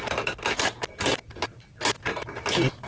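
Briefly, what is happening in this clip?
A screwdriver tightening the mounting screws of a CPU heatsink in a Dell Precision T7600 workstation: a run of irregular small metallic clicks and scrapes.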